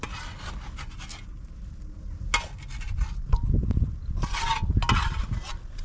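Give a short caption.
A utensil scraping and stirring in a metal cooking pot in short, uneven strokes, over a steady low rumble.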